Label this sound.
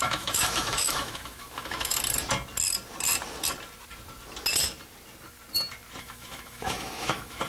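ratchet wrench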